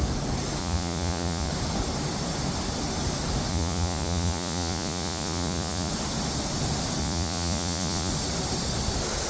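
Steady rush of a mountain stream flowing over rocks, with wind rumbling on the microphone.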